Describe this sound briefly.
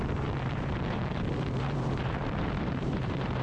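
Kawasaki Ninja ZX-10R's inline-four engine running steadily under way, its pitch drifting slowly up and down with the throttle, over a constant rush of wind noise on the microphone.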